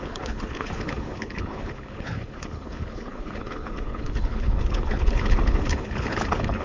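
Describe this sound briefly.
Mountain bike descending a dirt trail at speed: tyres rolling over dirt and the chain and frame rattling over bumps, with short knocks from the rough ground. Wind rumbles on the microphone in swells.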